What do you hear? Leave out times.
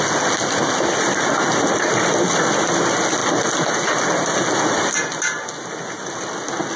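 Hail pounding on a house roof and bare ground: a dense, steady hiss of falling ice with scattered sharp clicks of hailstones striking.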